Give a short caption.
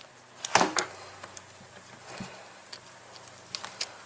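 Wiring being handled on a winch motor.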